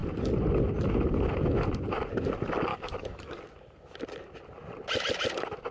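A player running in airsoft gear: quick footfalls on grass with gear rattling, and wind buffeting a helmet-mounted microphone, loudest in the first three seconds. Quieter knocks and shuffling follow, with a short louder rustle about five seconds in as he settles behind cover.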